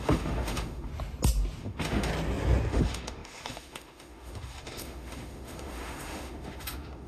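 Handling noise from a hand gripping and adjusting the recording camera on its stand: a few knocks and one sharp click about one and a half seconds in, then rustling against the microphone. The second half is quiet room tone.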